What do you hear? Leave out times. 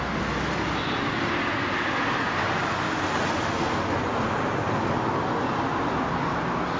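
Steady traffic noise from cars passing on a wide multi-lane city road.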